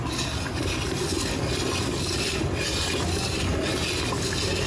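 Thick carrot and country-sugar malt mixture bubbling and spluttering under a glass lid in an iron kadai, irregular pops over a steady low rumble. The spluttering means the mixture is still wet and reducing, not yet ready for constant stirring.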